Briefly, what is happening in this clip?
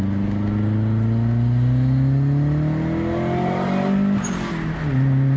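Turbocharged BMW E30 M42 four-cylinder engine accelerating hard under load.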